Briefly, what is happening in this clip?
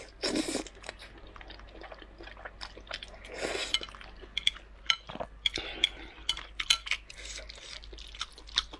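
Close-miked eating of saucy spicy noodles: wet chewing and mouth clicks throughout.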